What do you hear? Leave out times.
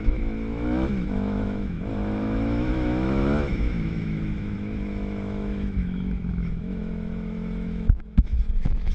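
2006 Kawasaki KX250F's single-cylinder four-stroke engine running under way, revving up and down again and again as the throttle is worked.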